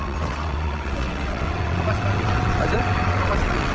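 A road vehicle's engine running with a low, steady rumble that grows louder a little under halfway in.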